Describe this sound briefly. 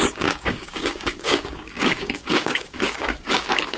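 Close-miked eating.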